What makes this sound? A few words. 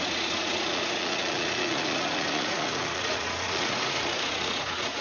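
power saw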